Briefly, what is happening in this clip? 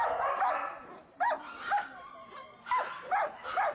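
Dogs barking in shelter kennels.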